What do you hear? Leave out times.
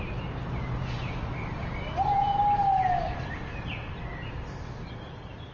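Outdoor ambience of birds chirping over a steady low hum.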